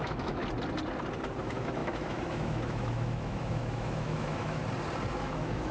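Automatic car wash heard from inside the car: a steady rushing spray of water and soap on the windshield and body, over a steady low machinery hum.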